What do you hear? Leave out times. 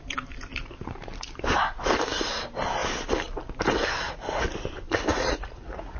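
Close-miked eating sounds of sesame-topped braised pork belly: biting and chewing, with frequent small crunches and crackles.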